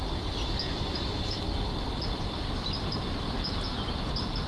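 Steady low outdoor rumble, with small birds chirping in short notes every so often.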